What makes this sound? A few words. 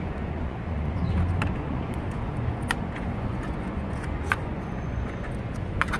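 cardboard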